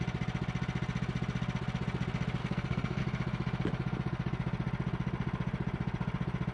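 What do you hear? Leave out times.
Woodland Mills HM130 bandsaw mill's gasoline engine running steadily.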